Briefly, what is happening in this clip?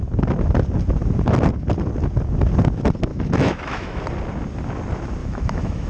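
Loud rushing wind buffeting the microphone of a camera during a tandem skydive, gusting unevenly.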